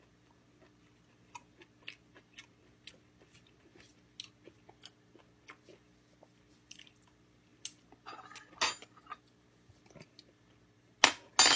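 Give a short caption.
Close-up chewing and mouth clicks of a person eating gamjatang, Korean pork bone soup, over a faint steady hum.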